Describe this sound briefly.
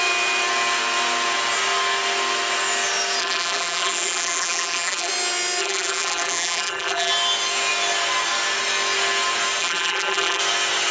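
Table-mounted router running steadily at a constant whine while a length of tough hardwood cap rail is fed past its 25 mm bit, the bit cutting a trench and throwing out chips.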